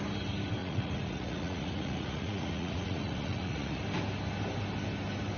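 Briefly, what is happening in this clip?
Steady low mechanical hum of kitchen equipment, with three faint knife taps on the plastic cutting board.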